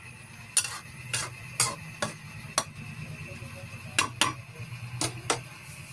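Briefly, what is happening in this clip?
Metal spoon clinking and scraping against a stainless steel wok while stirring sliced young jackfruit in liquid: about a dozen irregular sharp clicks over a low steady hum.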